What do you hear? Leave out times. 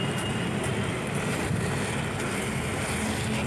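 Grated carrot halwa bubbling in a nonstick wok over a steady low rumble, with small popping ticks and a silicone spatula stirring.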